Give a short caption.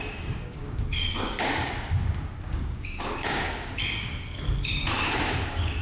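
Squash rally.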